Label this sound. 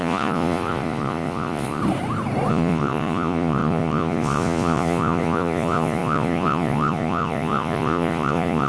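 siren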